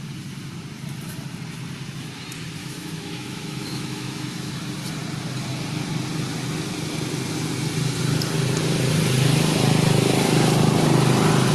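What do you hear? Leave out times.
A vehicle's engine passing by.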